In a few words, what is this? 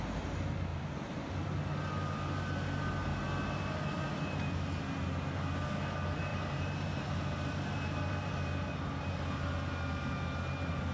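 excavator engine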